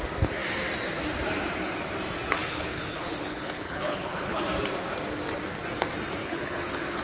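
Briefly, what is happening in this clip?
Large indoor shopping-mall hall: a steady hum with scattered faint voices.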